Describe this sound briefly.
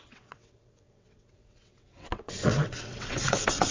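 Hand sanding of a bare diecast metal car body.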